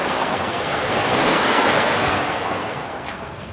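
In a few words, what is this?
boat wake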